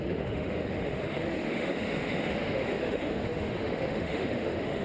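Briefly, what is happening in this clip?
Car driving on a dirt road, heard from a camera mounted on the car's side.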